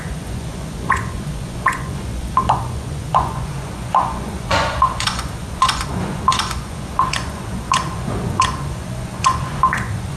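Xiaomi Redmi Note 13 playing short camera shutter-sound previews through its speaker as each sound style is tapped: about twenty brief clicks and blips one after another, some in quick pairs, with a slightly longer rattling one about four and a half seconds in.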